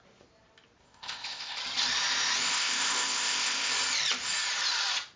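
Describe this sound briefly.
DeWalt Atomic cordless drill driving a screw through a metal D-ring hanger into a wooden stretcher bar.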